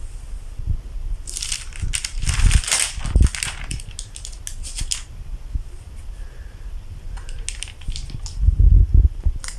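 Pages of a stamp stockbook being turned by hand, the paper pages and their clear stamp strips crinkling and rustling in two bouts: a longer one from about a second in, and a shorter one later, with a few low knocks near the end.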